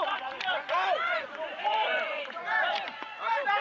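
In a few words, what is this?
men shouting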